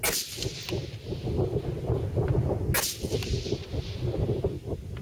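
Two shots from an AR-15 rifle firing 5.56 mm M855 ball ammunition in semi-automatic rapid fire, about two and a half seconds apart, each trailing off in a short echo, with a third shot starting right at the end. Between the shots, gusty wind rumbles on the microphone.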